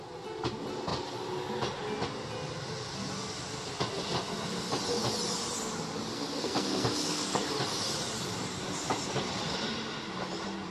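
Tobu 6050 series electric train running past along the platform, its wheels clicking regularly over the rail joints over a steady running rumble. It grows louder towards the middle, where a hiss comes in, then eases off a little.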